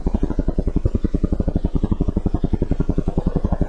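A steady low buzzing hum that pulses quickly and evenly, about a dozen pulses a second: constant background noise in the recording.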